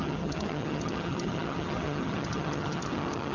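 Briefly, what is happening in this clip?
Wind rushing over the microphone and tyre noise of a mountain bike coasting fast down a concrete road.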